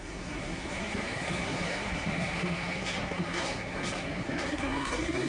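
A train running on the rails: steady running noise with a thin, high wheel squeal and a few sharp clicks.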